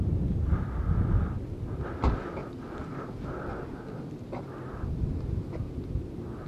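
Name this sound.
wind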